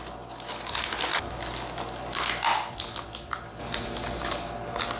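Plastic gumball pouch crinkling as it is tipped up to the mouth and handled, with hard gumballs clicking and rattling inside it, in irregular crackly bursts.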